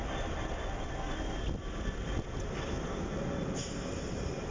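Locomotive-hauled test train passing close at speed: a steady heavy rumble and rush of wheels on rail, with no pauses.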